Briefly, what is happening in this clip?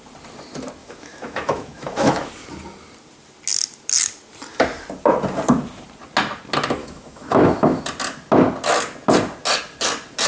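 Ratcheting clicks as a hand tool turns the velomobile's rear suspension bolt back in.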